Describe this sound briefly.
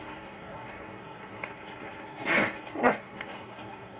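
West Highland white terrier puppies yipping as they play-fight: four short yips.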